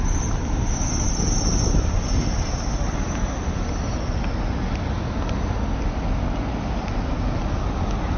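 Steady city street traffic noise with cars passing. A high hiss sounds over it for about two and a half seconds near the start.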